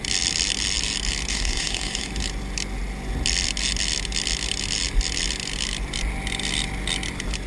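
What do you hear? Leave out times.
Boat motor running steadily at trolling speed, a low drone.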